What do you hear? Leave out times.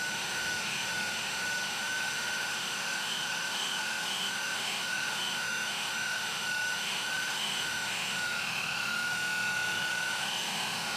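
Corded electric saw running continuously as it cuts into a tree stump.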